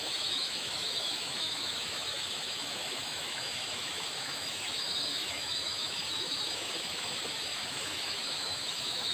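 Shallow river running over a rocky riffle: a steady, even rush of water with a constant high hiss over it.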